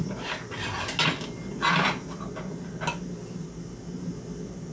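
A few light clinks and taps of a metal spoon against a glass jar of raspberry preserves as the preserves are scooped out. There are two clearer clinks about a second and two seconds in and a fainter one about three seconds in.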